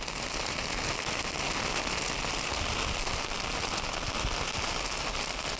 Sound effects > Natural elements and explosions
start of smoking shish
tobacco, smoking, shisha